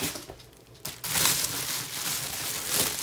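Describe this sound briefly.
Bubble-wrap packaging crinkling as it is handled and pulled off an album. A couple of small clicks come first.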